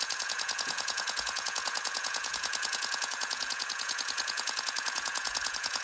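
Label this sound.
RC model machine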